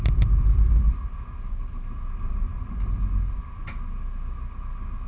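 Motor yacht's inboard engines running at low speed while manoeuvring in to dock: a low rumble that eases after about a second, with a faint steady whine above it and a few light clicks.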